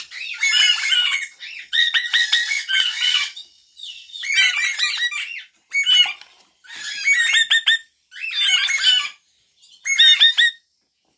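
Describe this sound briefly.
Eastern rosella chicks begging while being spoon-fed hand-rearing formula.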